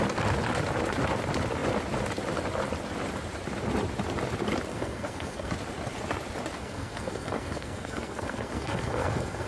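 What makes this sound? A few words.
rain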